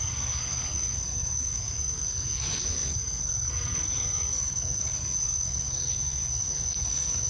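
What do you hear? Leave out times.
Steady high-pitched buzzing of an insect chorus, such as crickets or cicadas, over a low rumble.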